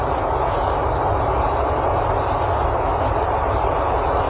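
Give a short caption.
Steady road and engine noise inside a moving vehicle's cabin: an even low rumble with tyre hiss on pavement.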